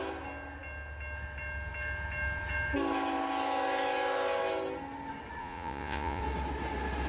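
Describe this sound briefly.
Grade-crossing warning bell ringing steadily.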